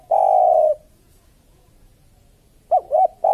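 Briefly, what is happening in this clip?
Spotted dove cooing.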